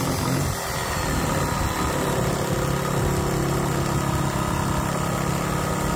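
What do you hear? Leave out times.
A few light taps.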